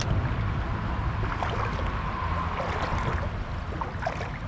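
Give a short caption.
Shallow creek water running and washing, under a steady low rumble, with a few faint clicks.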